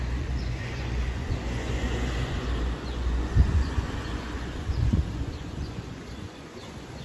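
Outdoor ambience: a low steady rumble that fades out about four and a half seconds in, two dull thumps around three and a half and five seconds in, and faint high chirps.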